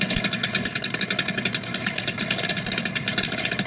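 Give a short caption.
Homemade split-flap display turned by hand.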